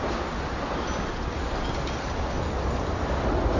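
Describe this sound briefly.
Shinkansen bullet train running over the elevated concrete viaduct, its wheels clattering over the rail joints of the scissors crossing.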